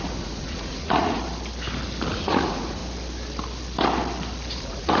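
Tennis rally: a ball hit back and forth by rackets, sharp pops about every second and a half with fainter ball bounces between them, echoing in a large indoor hall.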